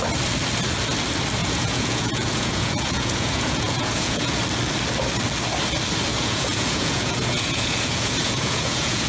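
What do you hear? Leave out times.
Marinated chicken pieces and onions sizzling steadily in oil in a nonstick wok, with occasional stirring.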